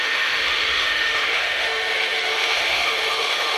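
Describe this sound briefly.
Steady jet aircraft engine noise: a continuous rushing hiss with a few high, steady whining tones over it.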